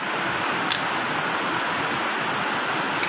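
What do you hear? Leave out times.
A steady rushing noise with scattered sharp clicks and light taps of metal tools and wheel parts being handled while a reach truck's load wheel is taken apart.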